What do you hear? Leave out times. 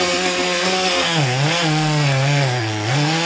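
Large two-stroke chainsaw revving to full throttle and cutting into a big log, its pitch dipping and recovering as the chain is pressed into the wood.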